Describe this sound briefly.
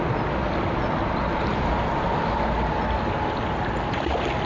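Steady drone of road traffic, with a faint held tone, broken by three sharp knocks.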